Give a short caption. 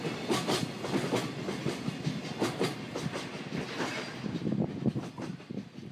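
Wheels of freight container wagons clacking over the rail joints as the tail of a freight train passes and draws away.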